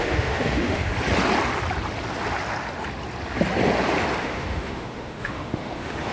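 Small waves lapping on a pebbly shore, the wash swelling and fading a few times.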